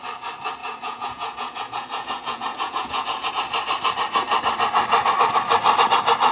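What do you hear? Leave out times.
Steam-locomotive sound from the DCC sound decoder in a Hornby rebuilt W1 model locomotive, playing the SWD A4 sound file through a bass-enhanced speaker.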